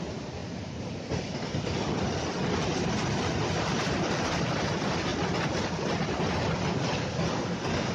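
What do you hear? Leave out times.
A waterfall rushing steadily as a stream of water pours down a rock chute into a pool.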